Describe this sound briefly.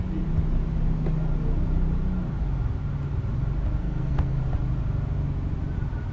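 Steady low background rumble.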